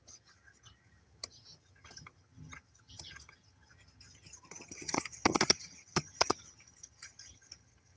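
A group of domestic rabbits chewing and tearing fresh-cut grass, a continuous soft crunching and rustling of grass stems, with a louder flurry of sharp crunches about five seconds in.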